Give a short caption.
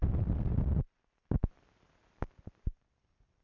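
Scattered pops and clicks from an old film soundtrack as a countdown leader runs.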